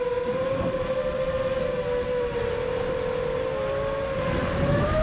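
Steady whine of an FPV model aircraft's electric motor and propellers, picked up by the onboard camera, with wind rushing on the microphone. The pitch sags a little midway and rises near the end as the throttle comes up.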